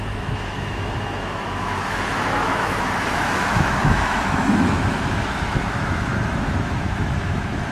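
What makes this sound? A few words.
car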